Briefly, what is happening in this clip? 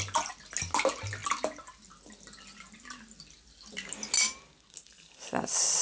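Water glugging in quick uneven gulps as it pours from a glass swing-top bottle into a measuring jug.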